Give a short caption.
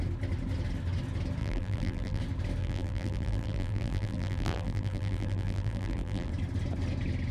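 A truck door slams shut.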